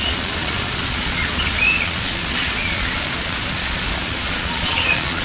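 Water running over rocks in a small stream, a steady hiss, with short high bird chirps here and there, the loudest about two seconds in and again near five seconds.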